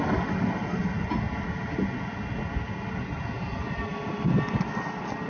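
Komatsu PC350 hydraulic excavator's diesel engine running under load with a steady high tone over a low rumble as the machine swings its bucket over armour stones. A sharp knock comes about four and a half seconds in, followed by a few faint clicks, as the bucket meets the rocks.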